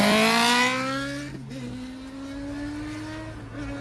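Kawasaki ZX-10R's inline-four engine accelerating hard, its pitch climbing quickly and fading after about a second and a half as the bike pulls away. Beneath it, the Mahindra Thar's engine drones steadily inside the cabin, its pitch creeping up under acceleration.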